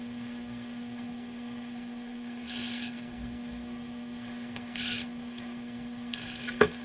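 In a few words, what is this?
servo motor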